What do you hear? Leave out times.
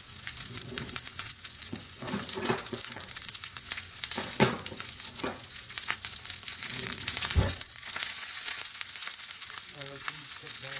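Chopped red onions sizzling in a hot skillet.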